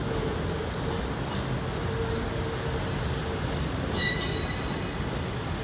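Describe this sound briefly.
Seoul metro electric train running on the track.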